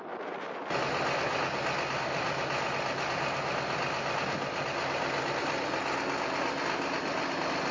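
Large John Deere farm tractor's diesel engine running steadily at an even pitch. It starts abruptly about half a second in and cuts off suddenly near the end. Before it, wind rushes on the microphone.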